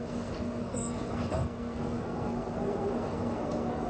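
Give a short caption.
Duewag B80D light rail car running, heard from on board.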